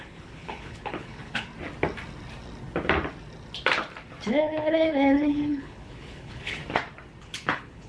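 Hard plastic knocks and clatter as a Tatung halogen electric heater is handled and set down on a plastic stool, a string of separate clicks and bumps. About halfway through, a short voice sound rises and holds for about a second.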